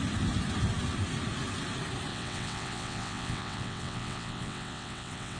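Steady noise of a Caterpillar hydraulic excavator's diesel engine running over fast-flowing floodwater, loudest at first and gradually fading.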